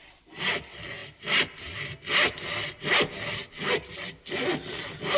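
Rhythmic rasping strokes, about two and a half a second, like a hand saw working through wood.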